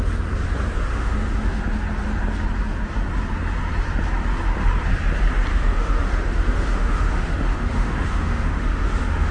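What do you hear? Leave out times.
Road traffic along a downtown street: cars passing with tyre and engine noise, over a low wind rumble on the microphone.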